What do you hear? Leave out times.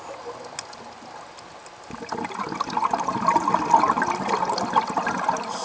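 Scuba diver breathing through a regulator underwater.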